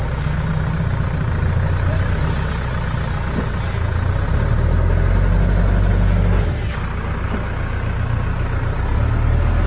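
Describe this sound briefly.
Bull backhoe loader's diesel engine running, with the revs rising in several surges as it works the loader's hydraulics to lower and set a concrete pipe, plus a few brief knocks.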